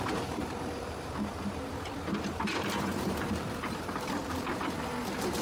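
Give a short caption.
Hyundai crawler excavator's diesel engine running steadily while it loads brick demolition rubble into a steel dump-truck bed.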